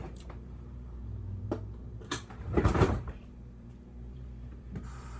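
Kitchen cabinetry being opened and shut: a few sharp knocks and clacks, the loudest a quick cluster about two and a half seconds in, over a steady low hum.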